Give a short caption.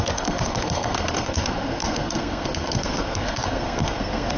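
Computer keyboard typing: runs of quick key clicks broken by a few short pauses.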